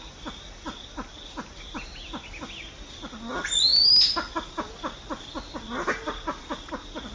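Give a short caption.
Silver pheasant calling.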